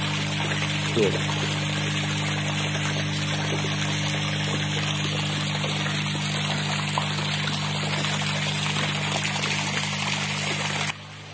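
Water running steadily into a fish tank from an inlet pipe, with a steady low hum underneath. The water sound stops abruptly about ten and a half seconds in, leaving a quieter steady background.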